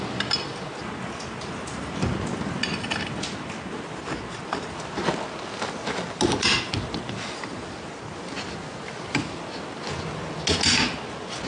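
Bolts, nuts and a spanner clinking and tapping against a steel mounting plate as it is bolted onto a hydraulic snow-plow valve: scattered sharp clinks, the loudest about six seconds in and near the end.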